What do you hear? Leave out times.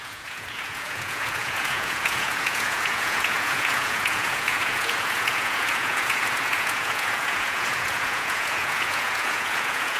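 Concert audience applauding.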